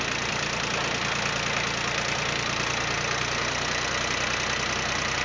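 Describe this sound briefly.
Compact tractor engine running steadily at a fairly constant speed.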